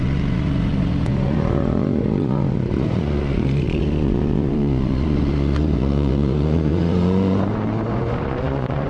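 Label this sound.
motorcycle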